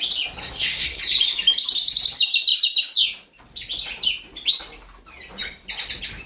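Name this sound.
canary chick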